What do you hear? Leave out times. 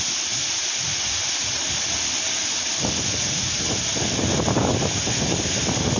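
Waterfall pouring down a rock face into a plunge pool: a steady, loud rushing hiss. Uneven low rumbling gusts of wind buffet the microphone now and then.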